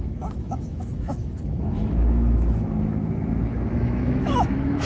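A dog barking somewhere off: scattered faint short barks, the clearest near the end, over a steady low hum.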